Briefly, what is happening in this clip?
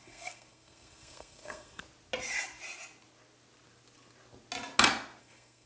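Kitchen handling noises: a few separate knocks and clatters of a kitchen knife on a wooden cutting board and of a glass blender jar, as sliced lemongrass is put into the blender.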